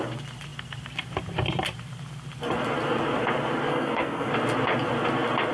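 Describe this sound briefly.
Charcoal forge fire being blown by a hand bellows: a steady rush of air and fire with scattered sharp crackles and clicks.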